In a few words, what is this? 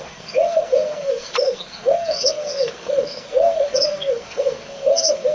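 animal call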